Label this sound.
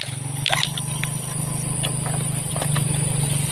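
insects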